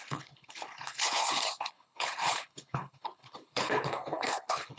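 Foil-wrapped hockey card packs crinkling and rustling in irregular bursts as they are pulled from their box and handled.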